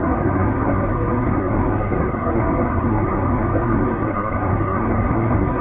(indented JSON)
{
  "title": "Przewóz, Kraków, Poland - (113) Roomtone / drone",
  "date": "2017-04-21 16:20:00",
  "description": "The recording took place in old industrial buildings, that are now replaced by blocks of flats.\nDuring the transition period, those buildings were mostly empty with this specific reverberance of the roomtone.\nRecorded with Sony PCM D100",
  "latitude": "50.04",
  "longitude": "19.99",
  "altitude": "198",
  "timezone": "Europe/Warsaw"
}